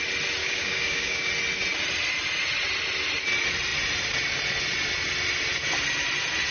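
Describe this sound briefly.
Corded electric drill in a homemade drill-press stand, running under load as it bores holes. Two runs come first, the motor's whine wavering in pitch as the bit bites. After a short pause comes one long steady run with a constant whine.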